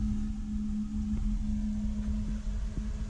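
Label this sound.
machine hum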